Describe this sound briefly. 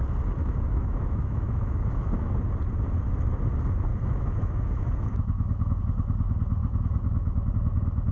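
Motorcycle engine running steadily under way on a dirt and gravel track, heard from the rider's own bike.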